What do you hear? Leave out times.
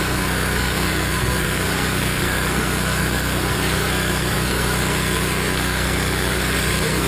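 Small engine of a pressure washer running steadily at a constant speed.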